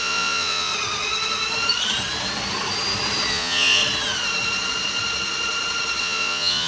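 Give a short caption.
Corded electric drill with a long bit boring into a solid hardwood slab.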